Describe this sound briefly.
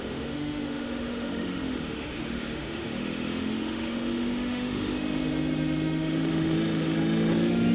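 Radio-controlled model biplane's engine running at high revs during takeoff and low flying.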